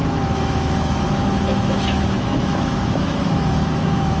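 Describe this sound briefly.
Cat 304 mini excavator's diesel engine running steadily under work, its low note swelling and easing as the arm digs and swings.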